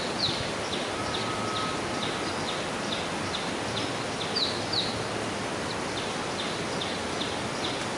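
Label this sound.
bird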